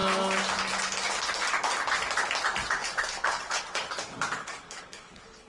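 A small audience clapping, thinning out and fading away over about five seconds.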